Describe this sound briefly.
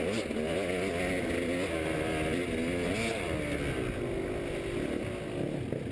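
Yamaha dirt bike engine revving up and down with the throttle while the bike climbs a rocky trail, its pitch rising and dropping again and again, heard from on the bike. A few sharp knocks come through over the engine.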